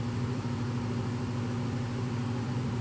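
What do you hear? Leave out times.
Steady low mechanical hum, constant in pitch and level, with no change throughout.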